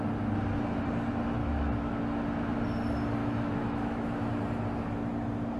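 Interior of an MTR M-train electric multiple unit, its onboard electrical equipment giving a steady hum of two close low tones over a low noisy background. No traction-motor whine: the train is standing or barely moving.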